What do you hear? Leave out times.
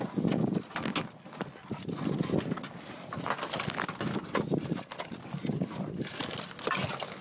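Live crabs clattering in a crab pot, a scatter of sharp clicks and clacks as shells and claws knock and scrape against each other and the mesh.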